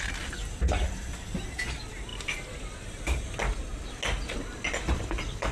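Scattered clicks and light knocks of spice jars, a small steel container and a plastic spice packet being handled, with one louder thump about half a second in.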